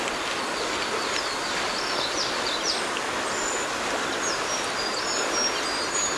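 River water rushing steadily, with many short, high bird chirps and whistles over it.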